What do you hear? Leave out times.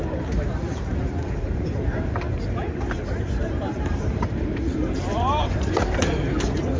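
Tennis serves.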